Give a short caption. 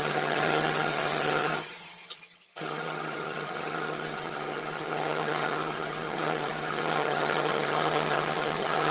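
Boxford metalworking lathe turning a metal bar.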